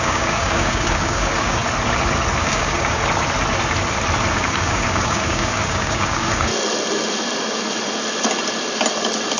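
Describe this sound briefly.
Mapo tofu sauce simmering and bubbling in a nonstick frying pan on a gas burner.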